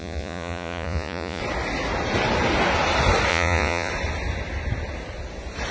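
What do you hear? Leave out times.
Small waves breaking and washing up a sandy beach.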